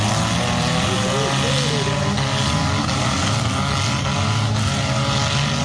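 The engines of several compact demolition derby cars running and revving at once, loud and steady.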